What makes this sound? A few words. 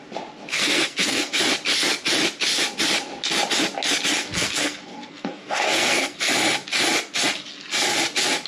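spray can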